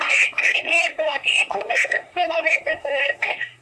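Speech only: a voice talking almost without pause, with one short break shortly before the end.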